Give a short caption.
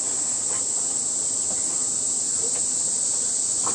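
Steady high-pitched chorus of insects. A few faint soft pops come from a tobacco pipe being puffed.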